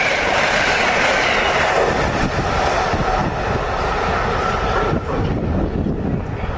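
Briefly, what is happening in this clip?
Amtrak passenger train passing at speed.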